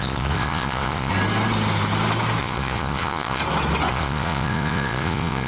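Large crawler bulldozer's diesel engine working under heavy load as the blade pushes into boulders, with grinding track and rock noise. The engine note dips and climbs again twice as the load changes.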